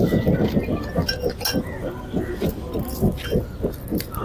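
Clinking of a drinking glass as lumps of hot charcoal are put into it: a sharp clink at the start and another about one and a half seconds in, with lighter knocks between.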